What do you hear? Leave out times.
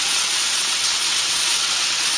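Turkey patties sizzling steadily in two frying pans on a gas stove, a continuous even frying hiss.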